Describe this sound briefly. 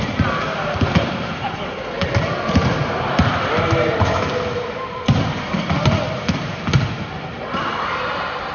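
Volleyballs being set, spiked and bouncing on a sports hall floor: a scattered run of sharp smacks and thuds from several balls at once, over players' voices calling across a large hall.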